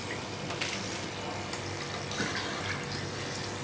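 Potato fries deep-frying in hot vegetable oil, the oil sizzling steadily, with a few light clicks of a skimmer against the cooker bowl as the fries are lifted out.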